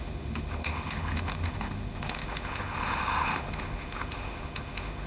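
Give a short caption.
Scattered sharp clicks.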